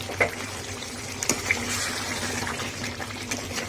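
Chicken curry masala sizzling and bubbling in a kadai over a high flame as it is fried down (bhuna), with a few light clicks of the spatula against the pan.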